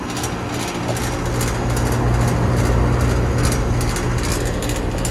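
Rheem Classic 5-ton central air conditioner condensing unit running: a steady low hum of the compressor with fan noise, getting louder about half a second in as the unit is neared.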